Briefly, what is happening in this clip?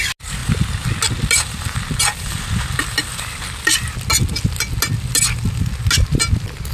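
Metal spatula scraping and clacking against a large flat tawa as rice with mutton liver masala is stir-fried, with a steady sizzle underneath.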